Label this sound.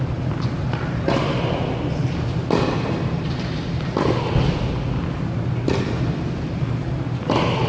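tennis ball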